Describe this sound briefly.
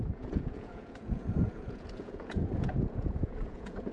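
Wind buffeting the microphone on a moving e-bike, gusting unevenly, with scattered sharp clicks and rattles.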